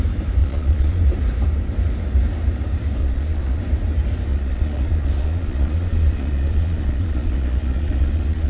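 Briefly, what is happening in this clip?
A train passing on the track behind a class 193 Siemens Vectron electric locomotive.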